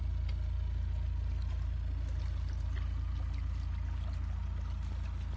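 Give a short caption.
Narrowboat's diesel engine running steadily at low revs, with water churning in the lock.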